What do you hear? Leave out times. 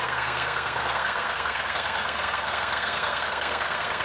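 2011 Harley-Davidson Softail Deluxe's Twin Cam 96B V-twin with Vance & Hines pipes.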